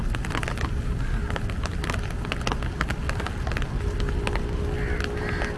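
Rain pattering with many sharp drop ticks, as on an umbrella, over a steady low rumble, with crows cawing a few times near the end.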